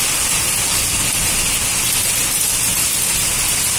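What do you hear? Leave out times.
Heavy rain with hail pouring down: a steady hiss.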